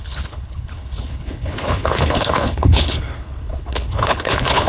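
Paper insert cards and clear plastic packaging bags handled in and out of a cardboard box: soft rustling and crinkling that gets busier in the second half, with a couple of sharp clicks around the middle.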